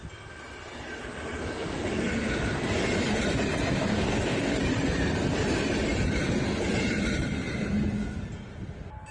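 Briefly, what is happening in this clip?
Two ZSSK class 460 electric multiple units passing one after the other.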